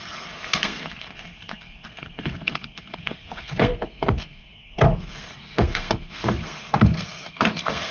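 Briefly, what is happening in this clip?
Hands working a cable behind plastic interior trim panels.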